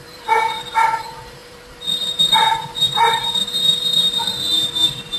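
Four short, faint pitched animal calls in two pairs, the calls in each pair about half a second apart, with a steady high whine in the middle stretch.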